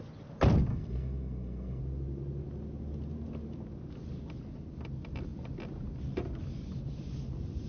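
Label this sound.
car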